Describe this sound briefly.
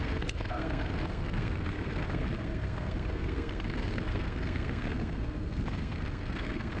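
Wind buffeting the microphone of a handlebar-mounted camera on a moving bicycle: a steady, heavy, low rumble, with a faint wavering hum underneath.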